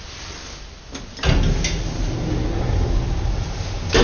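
Thyssen elevator in operation: a few sharp clicks about one and a half seconds in, then a sudden steady low rumble that carries on.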